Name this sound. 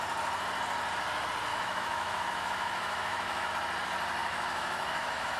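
motorcycle engine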